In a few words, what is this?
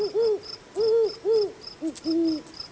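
owl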